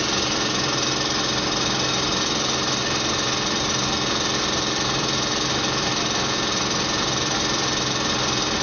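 A steady mechanical hum, like a motor running at an unchanging speed, with a low drone underneath.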